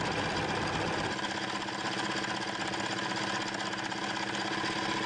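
Small metal lathe running, its motor and drive giving a steady hum with a fast, even rhythmic pulse, while a lathe tool takes a light facing cut on a metal sector arm mounted to the faceplate. The lowest rumble drops away about a second in.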